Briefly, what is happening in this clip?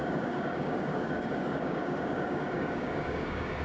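Diesel freight locomotives' engines running with a low, steady rumble.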